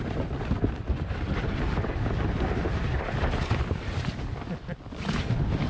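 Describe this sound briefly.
Wind buffeting the action camera's microphone during a fast ride down a snow-tubing slope, mixed with the rough rushing scrape of the snow tube over the snow.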